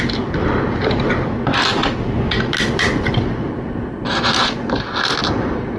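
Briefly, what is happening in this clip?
Plastic LEGO bricks clicking and clattering: loose pieces are rummaged through in a pile and snapped onto a baseplate, in irregular sharp clicks.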